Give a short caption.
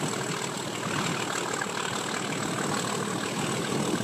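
Class 37 diesel locomotive's English Electric V12 engine working hard under power, heard from the carriage behind it over the running noise of the moving train.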